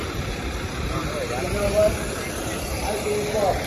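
Busy street ambience: nearby passers-by talking indistinctly over a steady low rumble.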